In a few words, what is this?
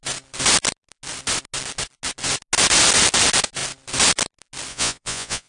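static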